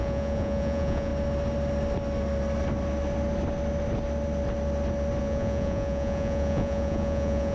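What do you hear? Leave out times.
Freight train locomotive running along the line.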